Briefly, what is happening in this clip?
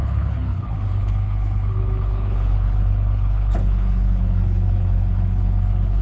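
Case tractor's diesel engine running steadily under load from a cultivator-seeder, heard from inside the cab.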